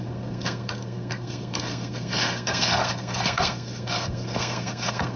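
Butter being rubbed over the inside of a metal baking tray to grease it, a soft scraping and smearing with a few light clicks and knocks from the tray.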